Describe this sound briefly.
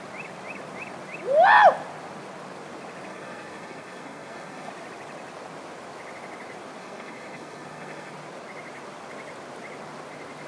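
Steady rush of water.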